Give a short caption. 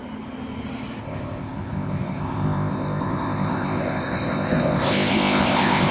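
ČD class 754 diesel-electric locomotive pulling a passenger train away from the station, its engine hum growing steadily louder as it accelerates toward and past the listener.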